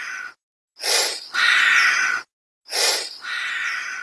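Chameleon hissing: a short sharp puff followed by a longer steady hiss, repeated about every two seconds with brief silences between.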